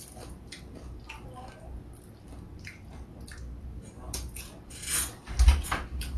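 Eating sounds: crispy deep-fried pig's head (crispy ulo) picked apart by hand and chewed, faint crackles and mouth clicks, with a louder knock about five and a half seconds in.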